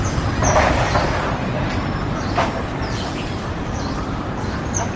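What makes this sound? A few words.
ambience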